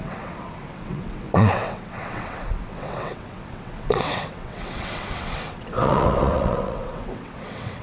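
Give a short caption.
Heavy breaths forced out of a man lying face down as a masseur stands and steps on his back in a trampling massage: about four of them.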